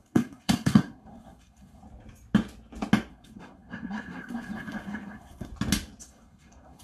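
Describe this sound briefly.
Popcorn kernels popping in an electric stir-type popcorn popper with a clear dome.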